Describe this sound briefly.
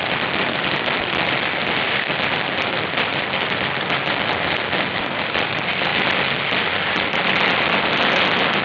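Mascletà firecracker barrage.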